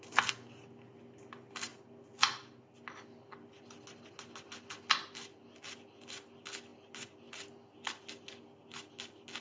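Kitchen knife chopping green onion bulbs on a bamboo cutting board: a few sharp knocks, then an even run of chops, about two or three a second, from about three and a half seconds in.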